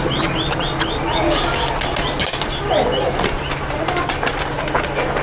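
A hand mixing rice and oily curry on a plate and bringing it to the mouth: soft wet clicks and smacks of eating, with a few sharp clicks about one and a half seconds in. Small birds chirp faintly in the background.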